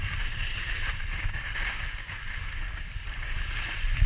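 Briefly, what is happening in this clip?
Skibike skis hissing and scraping over packed snow on a fast downhill run, with a low rumble of bumps underneath.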